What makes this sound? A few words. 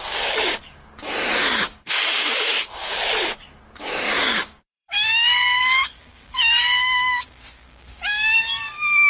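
cat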